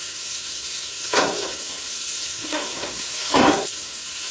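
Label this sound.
griddle cooking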